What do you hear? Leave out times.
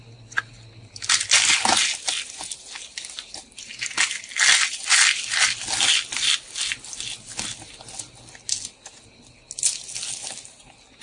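Hands crushing and crumbling dry, brittle pieces of starch-coated soap.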